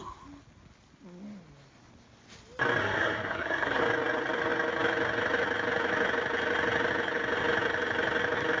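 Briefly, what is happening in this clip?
A short voice sound sliding up and down in pitch.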